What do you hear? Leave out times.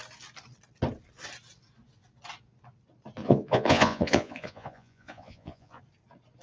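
Plastic shrink wrap crinkling and tearing, with cardboard rustling, as a Panini Prizm football mega box is unwrapped and opened.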